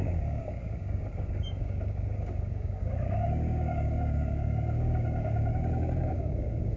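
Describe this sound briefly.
Sport motorcycle engine running.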